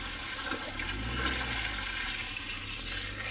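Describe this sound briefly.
An SUV driving through a muddy water-filled puddle: water sloshing and splashing against the body over the low sound of its engine.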